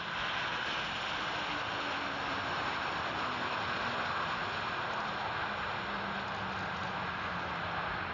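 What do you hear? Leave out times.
A Boeing 737-800's CFM56-7B jet engines during the landing roll.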